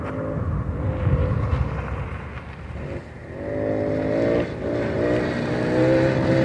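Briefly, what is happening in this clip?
A Suzuki LT50 mini quad's 49 cc two-stroke engine running under throttle as the quad rides toward the listener.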